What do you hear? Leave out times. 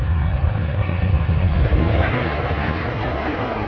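Large military jet aircraft passing by.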